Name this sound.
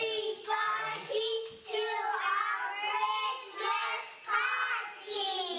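children singing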